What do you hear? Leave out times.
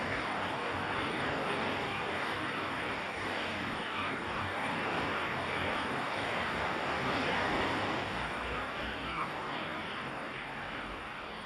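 Ocean surf.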